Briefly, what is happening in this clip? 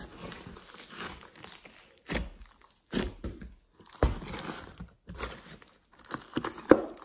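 Hands squishing, stretching and folding a large mass of glossy slime with clay and glitter mixed in: irregular sticky crackles and pops in clusters, with short pauses between handfuls.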